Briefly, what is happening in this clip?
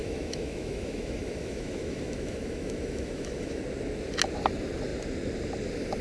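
Steady low outdoor rumble.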